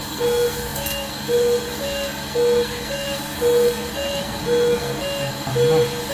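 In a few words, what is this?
patient monitor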